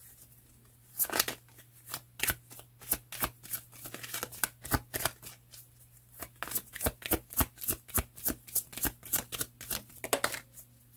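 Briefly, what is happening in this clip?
A deck of oracle cards being shuffled by hand.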